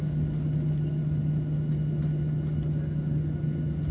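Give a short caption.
Airliner cabin noise during the landing roll: the jet engines and the rolling on the runway make a loud, steady drone with a constant low hum.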